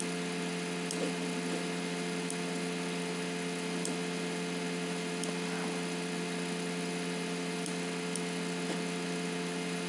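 Computer mouse clicking: about eight short, sharp clicks at irregular intervals over a faint, steady electrical hum.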